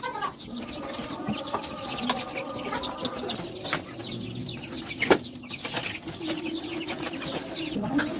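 Pigeons cooing, with small birds' short chirps and a few sharp clicks, the loudest about four and a half seconds in.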